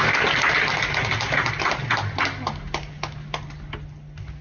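Audience applause dying away, thinning out into a few scattered claps that fade almost to nothing by the end.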